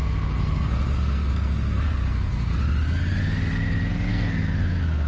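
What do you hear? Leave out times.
Motorcycle engine running at low revs.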